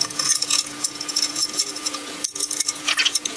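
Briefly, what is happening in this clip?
Irregular small metallic clicks and clinks of bolts and hand tools being handled as a timing cover is bolted onto an LS V8 engine block.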